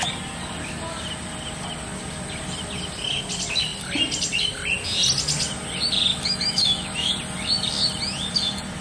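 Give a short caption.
Birds chirping and calling, many short high chirps in quick, irregular runs throughout, over a steady thin high-pitched tone.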